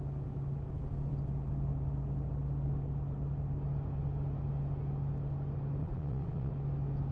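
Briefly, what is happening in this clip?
MAN NÜ 280 (Lion's City A20) city bus's six-cylinder diesel engine running steadily with a strong low hum.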